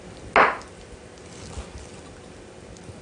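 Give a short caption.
A chef's knife cutting orange segments free on a wooden cutting board: faint small cutting sounds.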